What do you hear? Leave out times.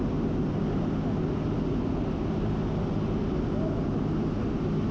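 Cessna 150's four-cylinder Continental O-200 engine and propeller droning steadily in flight, heard inside the small cabin, with air noise around the airframe.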